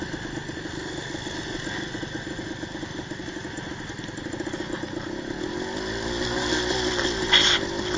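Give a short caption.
1984 Suzuki TS185's single-cylinder two-stroke engine running under way, its revs rising and falling with the throttle.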